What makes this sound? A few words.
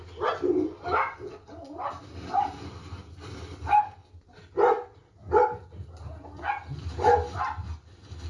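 dog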